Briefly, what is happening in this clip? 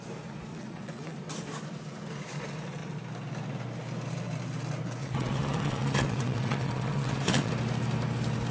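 Electric sugarcane juice press (moenda) running with a steady motor hum while it crushes a cane stalk between its rollers.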